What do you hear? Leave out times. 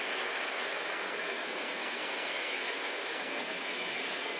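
Steam train running past on the rails.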